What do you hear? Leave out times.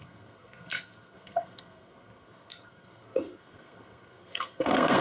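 A phone box and a plastic-wrapped phone being handled. Scattered light clicks and taps.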